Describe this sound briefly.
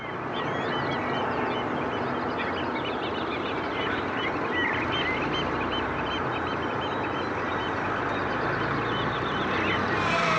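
Countryside ambience fading in: a dense chorus of small birds chirping over a steady outdoor hiss.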